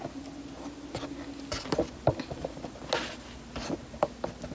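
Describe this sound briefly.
Scattered light clicks and taps of kitchen handling.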